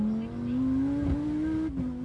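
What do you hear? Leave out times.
Twin-turbocharged 8.4-litre V10 of a Dodge Viper ACR-E at full throttle, heard from inside the cabin, its pitch climbing as the car accelerates hard.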